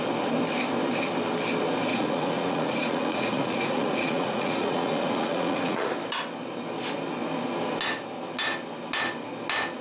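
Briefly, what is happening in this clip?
Hand hammer striking red-hot Damascus steel on an anvil.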